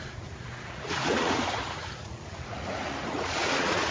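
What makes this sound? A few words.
ocean waves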